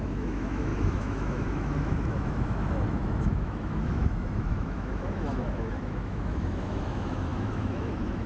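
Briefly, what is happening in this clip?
Small boat outboard motor running steadily, with indistinct voices over it.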